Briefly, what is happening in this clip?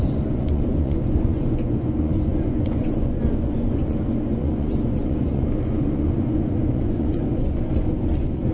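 Steady low engine hum and road rumble heard from inside a moving vehicle.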